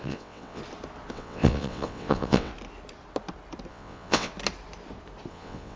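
Hardshell guitar case being handled on a desk: a thud as it is put down about one and a half seconds in, then a string of sharp clicks and knocks, the sharpest pair near the end, as its metal latches are worked.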